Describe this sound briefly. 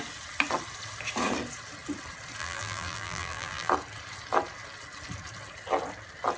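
Wooden spoon stirring a simmering tomato, pepper and pea base in a nonstick pan, knocking and scraping the pan in irregular sharp clicks, over a steady low sizzle.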